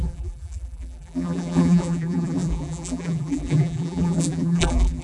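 Low rumbling wind-and-water noise on a small boat drifting at sea. It drops away for about a second near the start, and a few sharp clicks come near the end.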